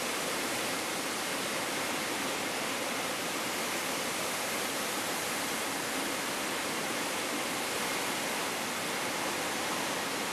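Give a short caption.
Blowers of a stainless steel air drying line forcing air down through overhead nozzles onto a mesh conveyor: a steady, loud rush of air with a faint high whine.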